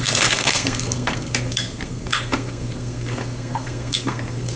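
Small hard candies being sucked and rolled in the mouth, clicking against the teeth: scattered sharp little clicks, a quick cluster just after the start and single ones after that.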